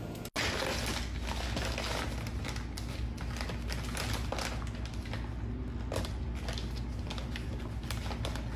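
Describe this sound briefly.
Crinkling and rustling of shiny plastic wrapping in a cardboard tray as a dachshund puppy paws at it and tugs it with its mouth.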